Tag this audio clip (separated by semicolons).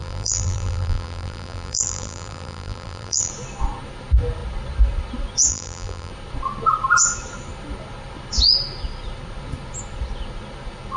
2021; Bengaluru; bengaluruconfinementsoundscape; bird; birdcalls; birds; cuckoo; evening; field-recording; india; Indian-bulbul; Karnataka; march; urbanscape